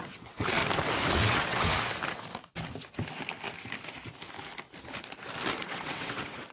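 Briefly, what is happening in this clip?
Brown packing paper crumpling and rustling, with foam packing peanuts shifting, as hands dig through a cardboard shipping box; a few sharp knocks among the rustling.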